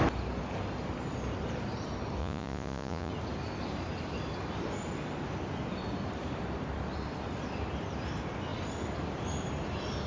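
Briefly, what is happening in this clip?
Small birds chirping in short, high, scattered calls over a steady low outdoor hum.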